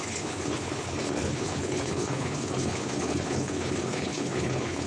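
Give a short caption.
Steady rain pattering down.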